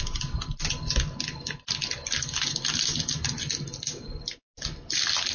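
Baseball cards being flicked through and stacked by hand, a quick run of light clicks and slaps. Near the end comes a louder stretch as a foil card pack is handled.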